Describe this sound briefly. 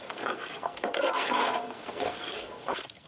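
A long flat spatula stirs and turns chunks of goat meat through hot masala in a large metal cooking pot. The wet scraping and sizzling come in uneven surges, with a few sharp knocks.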